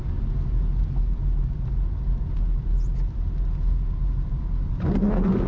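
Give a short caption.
Car cabin noise while driving in the rain: a steady low rumble of the car on a wet road.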